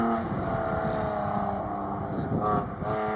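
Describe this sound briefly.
Rally car engine at high revs pulling hard up the stage.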